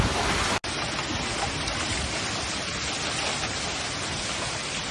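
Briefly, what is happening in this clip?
Heavy hail and rain pelting down in a wind-driven storm, a dense continuous noise.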